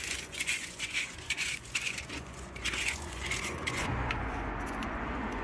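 Irregular crisp crunching and crackling, a quick run of short clicks, for about four seconds. Then a steady low rumble of road traffic takes over.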